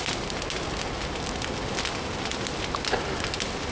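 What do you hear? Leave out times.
Large pile of brush and tree branches burning in a bonfire: steady hissing with constant sharp crackles and pops of burning twigs.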